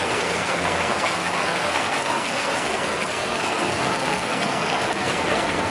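Steady rush of churning water around a round rapids-ride raft as it floats along the ride's water channel.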